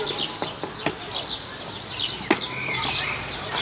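A clear plastic clip-lock food container being opened, its snap latches giving sharp clicks, the loudest about two and a half seconds in. Small birds chirp steadily behind it.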